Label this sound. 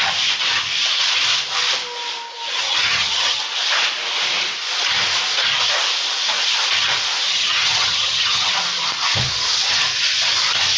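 plastering float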